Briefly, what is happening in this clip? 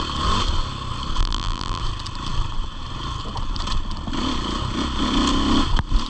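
KTM enduro motorcycle ridden along a dirt trail, its engine revving up and easing off with the throttle, with clatter from the bike over rough ground.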